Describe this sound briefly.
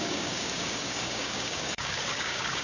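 Running water: a steady, even rush, with a few faint high chirps over it.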